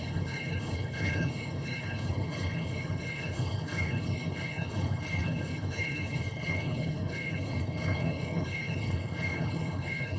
Kisutu, Dar es Salaam, Tanzania - Shree Santan Dharma Sabha / Evening Drum Ritual
In Tanzania there is a rather large population of people of Indian descent (although, as they explain, it is 'dwindling'). They built much of the city's inner neighbourhoods, in particular Kisutu which before independence (1961) used to be called 'Uhindini' –the Indian part, in Kiswahili. This recording was taken at the temple Shree Santan Dharma Sabha, which is located on Kistutu streets. After talking with some of the congregation members, and the chairman of the temple, we were allowed to stay for the evening session of drum listening –without much explanation. In the patio of the temple, there was a mechanical drum machine which started playing a repeating pattern for over 20 minutes. The bell heard was activated by a man.
18 October 2016